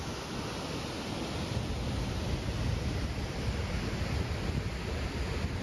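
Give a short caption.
Athirappilly Falls: a loud, deep, steady rush of falling water, with wind on the microphone.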